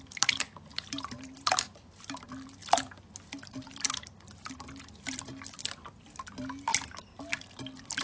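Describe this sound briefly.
Hands squeezing and kneading wet clear slime, giving a continuous irregular run of wet squelches and sharp popping clicks.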